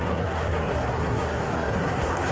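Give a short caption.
Mahindra 595 tractor's diesel engine running steadily under load, driving a PTO-powered ratoon manager whose discs and blades cut sugarcane stubble and soil.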